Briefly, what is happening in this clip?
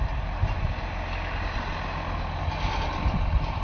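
John Deere 5820 tractor's diesel engine running steadily under load while it pushes snow with its front snow blade.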